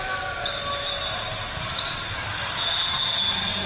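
Busy indoor volleyball hall ambience: a murmur of distant voices and court noise in a large echoing hall. Long high tones come in just under a second in and again near the end.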